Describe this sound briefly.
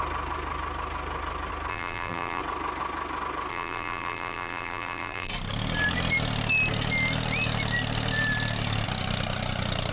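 A steady high whine from the toy fuel pump, with a few clicks and two short knocks, while the nozzle is in the tank.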